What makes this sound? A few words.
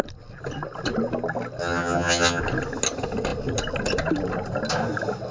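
diver bubbles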